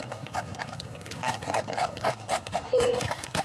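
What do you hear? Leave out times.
Close-up crunching of a crisp snack being chewed, mixed with the crinkle of plastic snack wrappers being handled, giving many sharp crackles in quick clusters.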